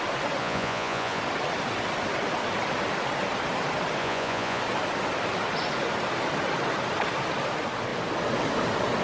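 Shallow, rocky creek flowing over stones and small cascades: a steady rush of water, with one brief click about two-thirds of the way through.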